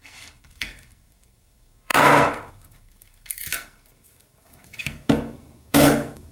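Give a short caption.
A steel adjustable wrench is struck repeatedly onto the Gorilla Glass Victus+ back of a Galaxy S22 Ultra.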